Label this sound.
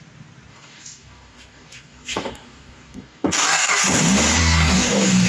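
car engine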